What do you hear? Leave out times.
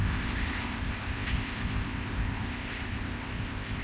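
A steady machine hum, one constant low drone over a rumble, with no distinct knocks or clicks.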